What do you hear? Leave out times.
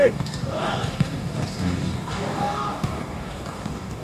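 Footballers shouting calls to each other during play, with thuds of the ball being kicked and bouncing on a hard court.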